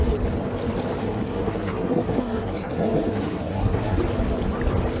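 Water rushing and splashing along the hull of an electric tour boat under way, over a steady low hum, with faint passenger voices.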